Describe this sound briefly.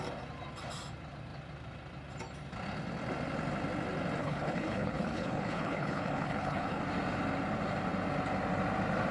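THACO Forland dump truck's diesel engine running as the loaded truck drives up a dirt track.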